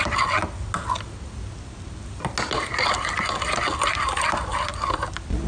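A metal spoon stirring a watery mixture in a glass bowl, clinking and tapping irregularly against the glass, with a short pause about one and a half seconds in.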